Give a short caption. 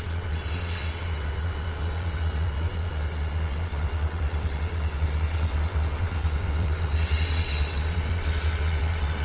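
Norfolk Southern diesel-electric locomotive rolling past with its diesel engine running in a steady low hum, getting louder as it draws near.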